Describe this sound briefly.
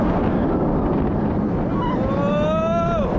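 Onboard a moving roller coaster: a steady rush of wind over the microphone and the rumble of the train, with riders' drawn-out screams that rise and fall in pitch.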